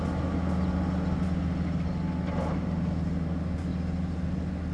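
A steady low hum throughout; near the end, one sharp report from a silencer-fitted .22 FX Impact M3 PCP air rifle firing.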